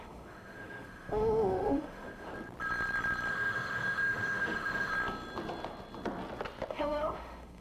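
Telephone ringing twice, a short faint ring and then a louder ring lasting about two and a half seconds: an incoming call.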